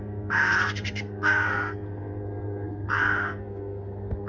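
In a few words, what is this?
crow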